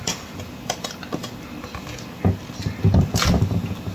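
Light clicks and taps of a spatula against a stainless steel mixing bowl and glass loaf pan as thick batter is scraped out and spread, with a denser run of soft knocks and scrapes about two and a half seconds in.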